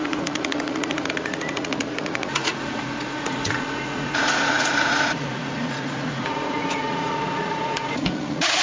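Kitchen machinery: a fast, even mechanical clicking for about three seconds, then a steady hum with a short hiss about four seconds in, and a louder hiss starting near the end.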